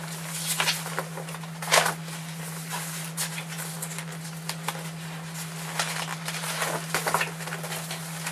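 Paper calendar pages rustling and being turned in scattered short swishes, the strongest a little past one and a half seconds in, over a steady low hum.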